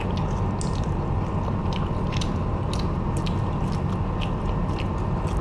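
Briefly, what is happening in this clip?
Close-miked crunching and chewing of crispy breaded fried shrimp: many sharp, irregular crunches over a steady low background hum.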